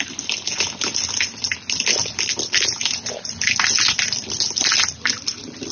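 Water from a garden hose splashing and spattering onto wooden deck boards in an uneven patter.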